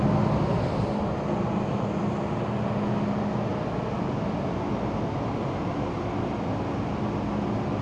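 MTR M-Train electric multiple unit standing at a station platform with its doors open: a steady hum and rumble from the train and station.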